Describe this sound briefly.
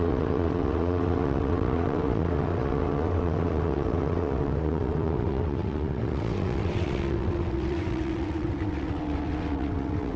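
Motorcycle engine under way. Its note holds steady.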